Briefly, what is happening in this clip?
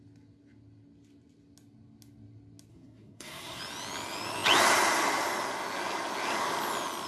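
J.LD Tool J13-2 580 W corded impact drill running free: a few faint clicks.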